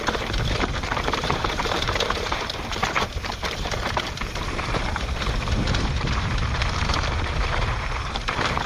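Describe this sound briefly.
Mountain bike descending a rough downhill trail at speed: wind buffeting the camera microphone, with tyres rolling over dirt and rock and the bike rattling over bumps in frequent sharp knocks.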